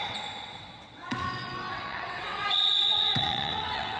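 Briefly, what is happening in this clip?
Indoor basketball game on a hardwood court: a ball bouncing, players and spectators shouting and talking in a large echoing gym, and a few short, high referee's whistle blasts.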